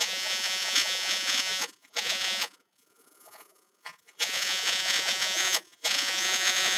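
Electric drill boring a half-inch hole through a plastic jar lid, run in four short bursts with brief stops between. The motor's whine climbs in pitch at the end of the last two bursts.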